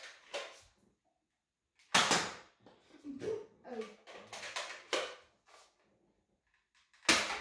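A spring-powered Nerf blaster fired twice, two loud sudden shots about five seconds apart. Softer knocks come between them.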